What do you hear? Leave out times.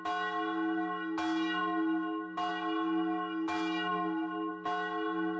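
The Sturmglocke, a 1100 kg church bell tuned to F-sharp (fis'), cast in 1957, swinging and ringing on its own.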